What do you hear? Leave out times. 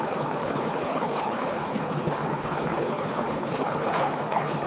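Steady hiss of room background noise, with a few faint short ticks.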